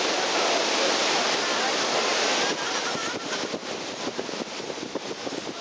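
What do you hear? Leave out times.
Strong storm wind rushing through the trees and buffeting the microphone.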